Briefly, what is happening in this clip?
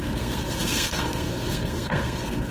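Cotton sheet strips being hand-woven over and under the warp of a wooden frame loom for a rag rug: soft swishing and rustling as the fabric is pulled through.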